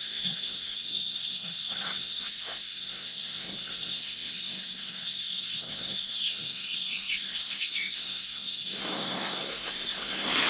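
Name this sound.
insects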